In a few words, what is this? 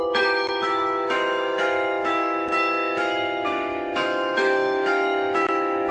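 church bell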